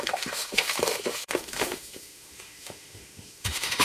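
Lemon-lime soda pouring from a plastic bottle into a stainless steel bowl of brine, fizzing with a dense crackle. The pour and crackle die down about two seconds in, leaving a faint fizz, with two short clicks near the end.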